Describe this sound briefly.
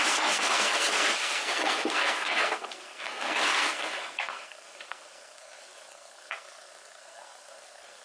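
Full white plastic drawstring trash bags crinkling and rustling as they are lifted and shifted about.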